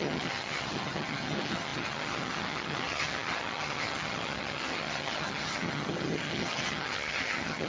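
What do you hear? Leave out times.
Boeing 777-200's twin jet engines roaring during the landing roll after touchdown, a steady broad roar that swells and dips unevenly.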